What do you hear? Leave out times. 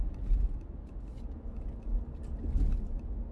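Car interior noise while driving at a steady speed: a low rumble of engine and tyres on the road with a steady hum, broken by a few low thumps.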